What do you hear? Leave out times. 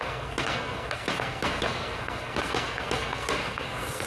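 Aerial fireworks display.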